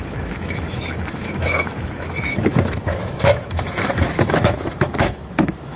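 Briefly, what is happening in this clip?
Metal fork scraping and clinking against a frying pan while stirring sausage and vegetables.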